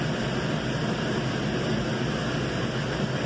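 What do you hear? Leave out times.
Valley Metro light rail car running along the line, heard from inside as a steady low rumble.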